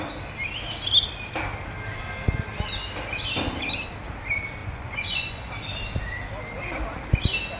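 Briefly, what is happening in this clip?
Birds calling in short, repeated chirps scattered throughout.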